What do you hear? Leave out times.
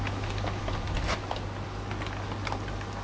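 Steady low hum of a pump, with irregular small clicks and water patter.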